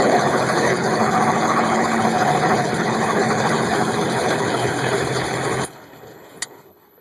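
Moskvitch 402's four-cylinder side-valve engine idling steadily, heard from inside the cabin, then switched off about six seconds in, after which it quickly dies away. A single click follows. The owner notes a slightly noisy water pump and valve clearances that need adjusting on this engine.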